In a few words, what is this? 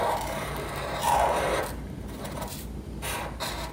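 marker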